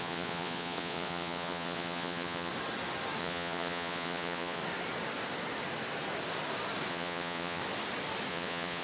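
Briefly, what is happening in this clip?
The Thamirabarani River in flood, rushing over rocky rapids: a steady, even noise of fast water that does not let up.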